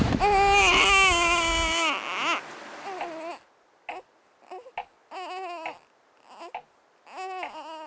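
Infant crying: a loud, wavering wail for the first two and a half seconds or so, then fainter, broken cries with short gaps between them.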